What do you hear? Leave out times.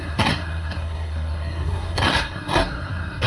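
A Mazda Miata's four-cylinder engine idling steadily.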